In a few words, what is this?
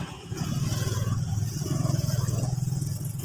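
motorcycle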